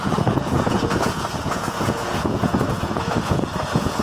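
Passenger train running along the track, heard from inside a coach: a steady rumble with wheels rattling and clattering irregularly.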